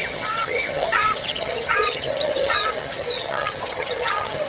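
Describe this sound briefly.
Several birds calling: short, arched call notes, some high and some lower and sliding down, repeated and overlapping many times over.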